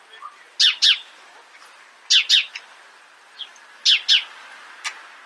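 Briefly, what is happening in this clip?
Eurasian tree sparrows chirping.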